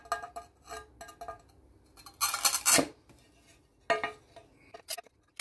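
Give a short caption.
Glazed ceramic tile being nibbled with hand tile nippers: irregular sharp snaps and clinks as small chips break off the tile and drop.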